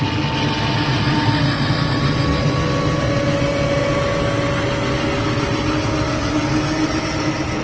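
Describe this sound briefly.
Ambient drone soundscape.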